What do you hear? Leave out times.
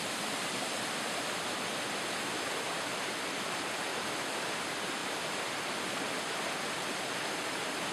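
A waterfall rushing over rock ledges into a rocky stream, a steady loud rush of water.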